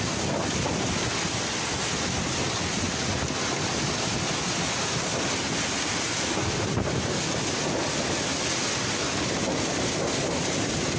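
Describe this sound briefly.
Typhoon wind and heavy rain, a steady rushing noise.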